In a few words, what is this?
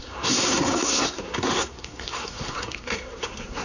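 noodle slurping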